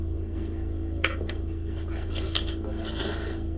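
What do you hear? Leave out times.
Hands handling insulated cables and alligator-clip leads, rustling, with three sharp clicks. A steady low hum and a faint high whine run underneath.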